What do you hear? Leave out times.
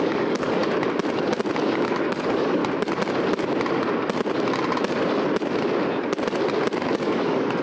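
Fireworks display: a dense, continuous crackling rush of bursting aerial shells and a burning pyrotechnic waterfall, riddled with small cracks and pops.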